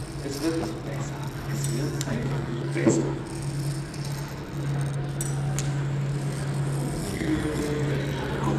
Altstadt-Nord, Köln, Deutschland - Cologne, Museum Ludwig, machines by Andreas Fischer
Inside the museum in the basement area - during an exhibition of sound machines by artist Andreas Fischer. Here a machine on a long pole, with a rifle, a speaker horn, and a mechanism that moves the bowls of a mala. In the backgound the sound of other machines and visitors.
soundmap nrw - social ambiences, topographic field recordings and art places
Cologne, Germany, 26 December 2012, ~14:00